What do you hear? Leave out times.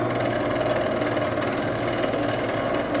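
Wood lathe running steadily while a cutting bit takes a light cut across a spinning laminated wooden banjo rim blank, turning its rough outer skin down toward bare wood. A steady motor hum, with the cutting noise over it.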